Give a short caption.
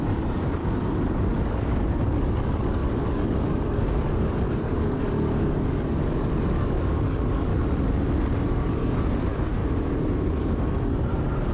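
Sodi SR5 rental go-kart engine running hard under racing load, heard onboard, its pitch rising and falling as the kart accelerates out of corners and brakes into them.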